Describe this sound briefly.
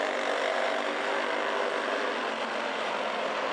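A pack of clone-engine racing go-karts running around a dirt oval, their small single-cylinder four-stroke engines blending into one steady, continuous engine noise.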